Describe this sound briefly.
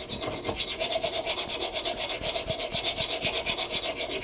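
Abrasive sharpening stone rubbed in small circles over the pitted steel of a hewing axe head.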